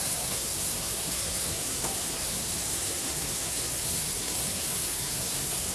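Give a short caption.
Steady rushing hiss of a robotic spray-painting booth, with a low hum underneath, as the robot arm sprays paint over a tractor chassis.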